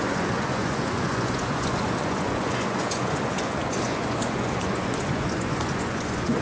The Drive Westfield Drive Parker Avenue
Over the wall
snowdrops and crocuses
push up through the cold wind
North East England, England, United Kingdom, 4 March 2021, 13:51